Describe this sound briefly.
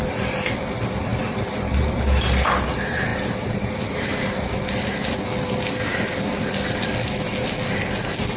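Butter melting in a small frying pan over a gas burner, sizzling and crackling faintly.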